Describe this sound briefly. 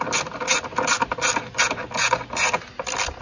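Socket ratchet clicking as the battery hold-down clamp bolt is snugged tight. A few scattered clicks come first.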